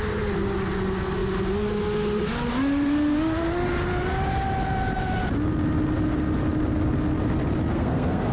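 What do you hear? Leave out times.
Traxxas Spartan RC boat's 1600kv brushless motor whining under throttle over a rush of water and wind, heard from on board. The whine's pitch steps up and down with the throttle.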